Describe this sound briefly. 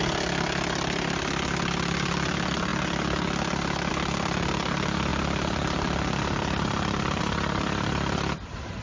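A few faint, sharp pistol cracks.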